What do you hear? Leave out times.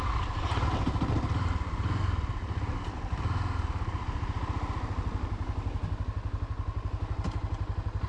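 Low-displacement motorcycle engine running steadily, its exhaust pulses an even rapid beat with no change in speed.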